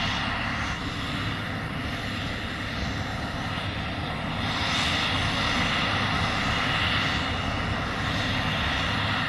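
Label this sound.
drone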